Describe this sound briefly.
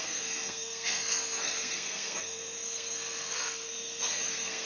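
Numatic Henry vacuum cleaner running steadily with a constant whine, its floor tool drawn back and forth over corduroy upholstery, with scattered scuffs and knocks as the head moves.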